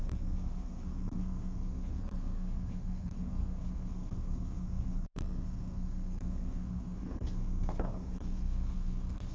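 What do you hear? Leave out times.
Steady low mechanical hum with no change in level.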